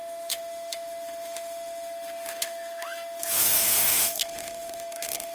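A couple of light clicks from hand-crimping a lug onto a battery cable, then a heat gun blowing for just under a second about three and a half seconds in, shrinking heat shrink over the lug. A faint steady tone sits underneath.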